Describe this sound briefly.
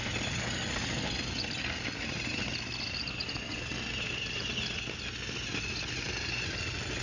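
Battery-powered Thomas & Friends toy train running on plastic track: a steady motor whir with the rattle of its wheels and trucks.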